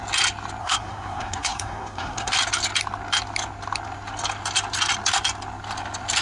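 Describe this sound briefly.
Hard plastic clicking and clacking, rapid and irregular, as plastic fish pieces are handled and pressed into the holes of a toy fishing game board.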